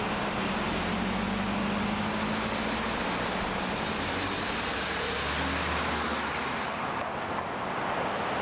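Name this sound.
railroad crossing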